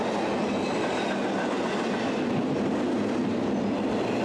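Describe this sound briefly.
Empty double-stack well cars of a fast freight train rolling past close by: loud, steady wheel-on-rail noise with a faint, regular clicking of wheels over the rail.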